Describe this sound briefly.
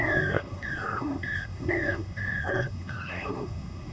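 Young puppies squeaking and whimpering while they nurse: a steady string of short high squeaks mixed with lower grunts.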